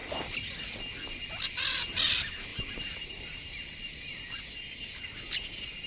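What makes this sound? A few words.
footsteps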